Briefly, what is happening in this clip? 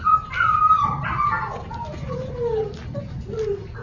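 Puppies whining.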